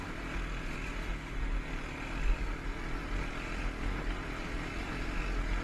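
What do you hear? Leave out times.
ATV engine running as the quad rides up a rough, rutted dirt trail.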